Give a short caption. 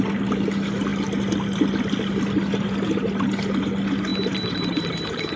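Water trickling and lapping against a kayak hull.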